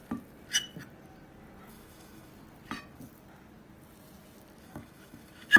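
A kitchen knife cutting slices of firm set polenta on a ceramic platter, its blade clicking and tapping against the plate about five times, with the loudest click near the end.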